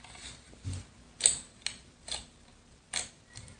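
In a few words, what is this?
slime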